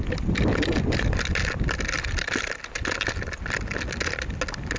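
Bicycles being pushed on foot over loose stony ground: irregular crunches of footsteps on gravel with small clicks and rattles from the bikes. A low rumble of wind on the microphone in the first second or so.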